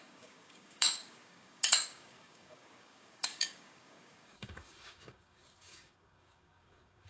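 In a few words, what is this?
spoon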